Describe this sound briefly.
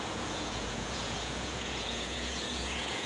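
Steady outdoor background noise with faint insect and bird chirps and a low hum.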